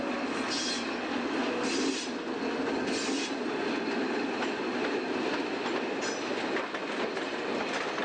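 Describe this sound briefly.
A slow-moving train of covered goods wagons rolling past, its wheels clattering over the rail joints with some squeal.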